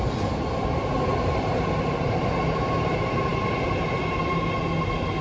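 BART Fleet of the Future subway train running, a steady rumble with a high whine held throughout.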